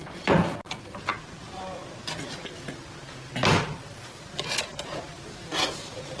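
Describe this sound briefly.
Pine boards and cut pine pieces being handled and set down on a wooden workbench: a few scattered wooden knocks.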